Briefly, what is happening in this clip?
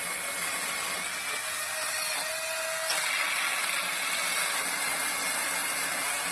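Milwaukee M18 Fuel 16-inch cordless brushless chainsaw running and cutting into a small tree trunk, a steady electric whine with the chain rattling through the wood.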